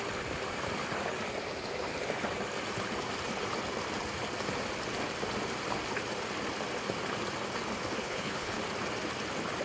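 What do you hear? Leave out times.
Steady rush of flowing water, unchanging throughout, with a few faint ticks.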